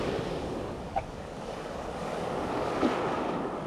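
Surf breaking and washing up a pebble beach, a steady rush of water with wind on the microphone. Two brief sharper sounds stand out, one just after a second in and a louder one about three seconds in.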